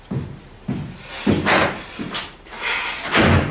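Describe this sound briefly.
A cupboard door and drawer being opened and shut: a few light knocks.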